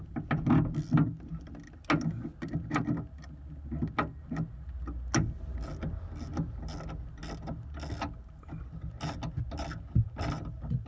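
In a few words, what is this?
ratchet wrench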